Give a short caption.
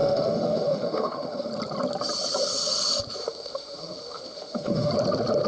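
Scuba breathing through a regulator, heard underwater.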